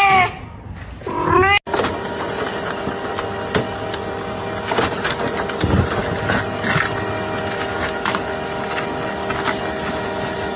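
An adult cat meowing loudly: one long, drawn-out meow that rises and falls, then a shorter one about a second in. After an abrupt cut comes a much quieter steady hum with scattered clicks and taps.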